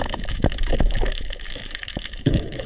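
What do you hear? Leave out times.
Muffled gurgling and sloshing of water heard underwater, rising and falling irregularly.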